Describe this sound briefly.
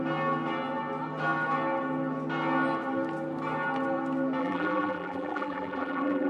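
Several church bells pealing together, their strikes overlapping and ringing on in a continuous peal of different pitches.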